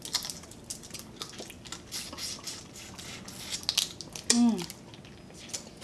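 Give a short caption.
Close-up eating sounds of people eating alimasag (blue swimming crab) cooked in coconut milk by hand: a steady run of sharp wet clicks and smacks from crab shell being picked apart, meat being sucked out and chewed.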